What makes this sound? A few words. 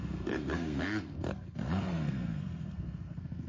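dirt bike engine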